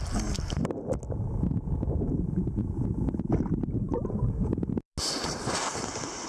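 River water heard from underwater: a muffled low rushing and bubbling with scattered clicks and knocks. After a brief cutoff about five seconds in, it gives way to the open-air rush of river rapids.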